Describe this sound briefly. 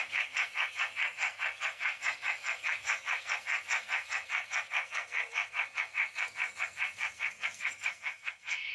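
Onboard sound decoder of an H0-scale Baden class 75 steam tank locomotive model, played through its small speaker.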